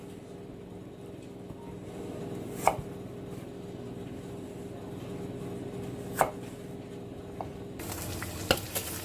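Knife cutting peeled apples on a plastic cutting board, with two sharp knocks of the blade against the board. About two-thirds of the way in, butter starts sizzling and crackling in a frying pan.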